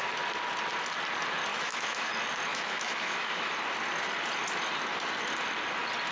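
H0 scale model train rolling along its track: a steady rolling rumble of the wheels on the rails, with scattered light clicks and a thin steady whine.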